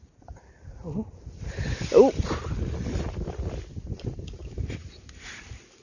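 Gloved hands pressing and crumbling apart a clump of earth: a dense, irregular rustling crackle over a low rumble, lasting about four seconds and easing off near the end.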